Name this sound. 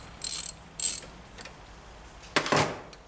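ratchet wrench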